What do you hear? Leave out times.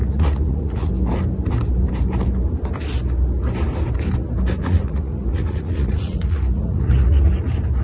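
Pen scratching on lined paper in quick, irregular strokes as someone writes by hand in cursive, heard close up over a low steady hum.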